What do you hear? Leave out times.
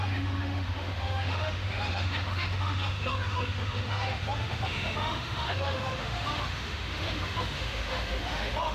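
A man and a woman arguing, their voices carrying throughout, over a steady low rumble of street traffic.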